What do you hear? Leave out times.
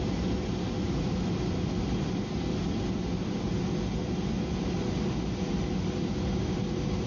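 Steady cabin noise of a Boeing 737-800 heard from a window seat over the wing on descent toward landing. The CFM56-7B turbofan and the rushing airflow make an even, deep drone with a few steady humming tones running through it.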